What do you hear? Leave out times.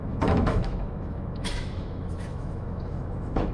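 Wooden knocks and clunks as wood blocks and pieces are handled and set down on a plywood workbench.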